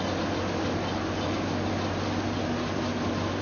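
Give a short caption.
Corn harvester running in the field: a steady low engine drone under a loud, even rush of machinery noise.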